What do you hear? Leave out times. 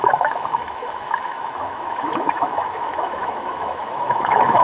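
Scuba diver's breathing through the regulator, heard underwater.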